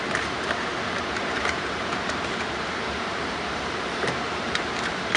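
A few faint crinkles and clicks from a foil dehydrated-meal pouch being stirred with a spoon, over a steady hiss.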